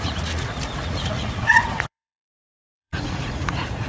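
Outdoor ambience of people and bulldogs walking on a path: a steady low rumble with faint scattered ticks. A short, sharp, high-pitched animal call about one and a half seconds in is the loudest sound, and the sound then cuts out completely for about a second before the ambience returns.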